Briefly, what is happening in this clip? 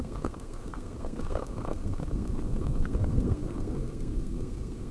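Mountain bike riding down loose dirt singletrack, heard from a helmet-mounted camera: a continuous low rumble and rattle of tyres on gravelly dirt and the bouncing camera mount.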